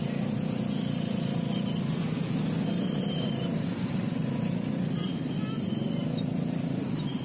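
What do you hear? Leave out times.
Busy street traffic: a steady drone of motorcycle and car engines passing close by.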